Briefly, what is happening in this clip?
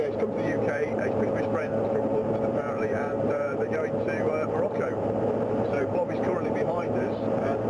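Steady engine and road drone inside a Volkswagen Scirocco's cabin while cruising at a constant speed, with a constant humming tone running under the noise.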